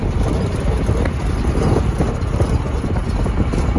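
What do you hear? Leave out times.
Loud wind and road noise from a moving vehicle, heavy and rumbling in the low end.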